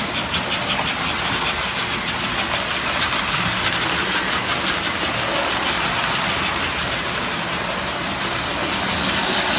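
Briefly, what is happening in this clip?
American Flyer electric toy trains running on metal track.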